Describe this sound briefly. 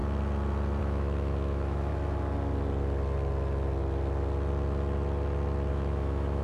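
Paramotor's two-stroke engine and propeller running steadily in flight, heard close up from the pilot's harness.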